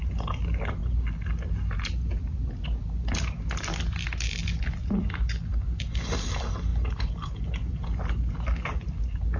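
Close-up eating sounds: chewing a mouthful of tortilla chip and burrito, with small crunches and wet mouth clicks, and a bite into the burrito about five seconds in.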